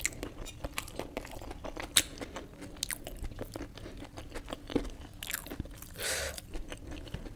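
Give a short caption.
A person biting into and chewing samosas at close range: crisp fried pastry crunching and wet mouth clicks, with a few louder sharp crunches.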